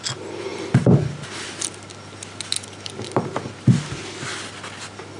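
A few small clicks and taps of metal parts handled by hand: a brass padlock and its small steel security screw. The strongest click comes about half a second in, with two more near the middle, over faint rubbing.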